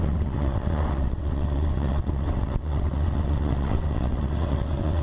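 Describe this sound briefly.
Motorcycle running steadily at road speed, its engine and road noise heard from the handlebars.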